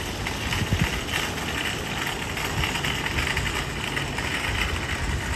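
Airbus A320-232 jet airliner passing high overhead, the steady distant rumble and hiss of its IAE V2500 turbofan engines.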